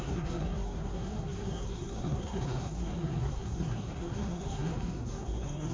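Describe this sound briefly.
BN GTL8 articulated tram running over wet track, heard from inside the tram: a steady rumble of wheels on the rails and running gear.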